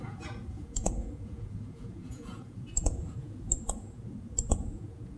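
Four sharp, faint clicks spread over a few seconds against quiet room tone: the buttons of a handheld presentation remote being pressed as the slides are advanced.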